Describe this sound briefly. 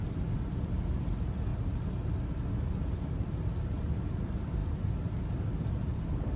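Thunderstorm: steady rain with a continuous deep rumble underneath, even throughout with no sharp thunderclaps.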